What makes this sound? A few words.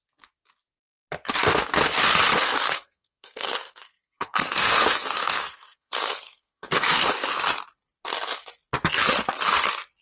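plastic beads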